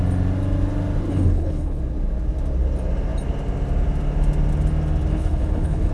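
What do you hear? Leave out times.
Land Rover Defender 90's performance-tuned 2.5-litre turbo diesel with a three-inch straight-through stainless exhaust, pulling away and accelerating through the gears.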